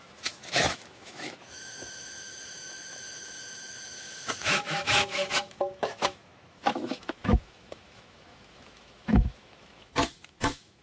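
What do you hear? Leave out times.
Hand-tool work on soil and bamboo: a digging tool striking earth and a machete chopping a thick bamboo pole, the bamboo giving a short hollow ring.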